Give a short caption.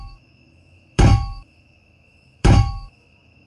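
Five metallic clanks, each ringing briefly, as a desk lamp's metal base hops and lands on a desk.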